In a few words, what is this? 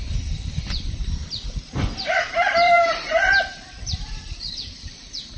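rooster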